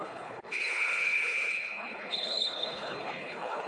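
Gymnasium scoreboard buzzer sounding once for about a second and a half, starting under a second in, the signal that ends a timeout; a shorter, higher tone follows. Crowd chatter underneath.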